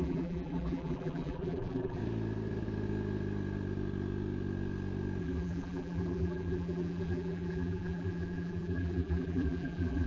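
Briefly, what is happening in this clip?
Turbocharged Suzuki Hayabusa inline-four running at low road speed.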